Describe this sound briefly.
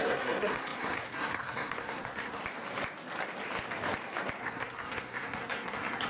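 Audience applauding.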